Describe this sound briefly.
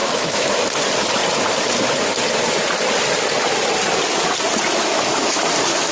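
Shallow stream running over a rocky bed: a steady rush of water, with a few sharp clicks scattered through it.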